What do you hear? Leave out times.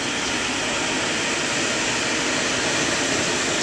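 Rail-mounted track-maintenance machines, an excavator and a tamper, rolling past close by: engines running and steel wheels on the rail, loud.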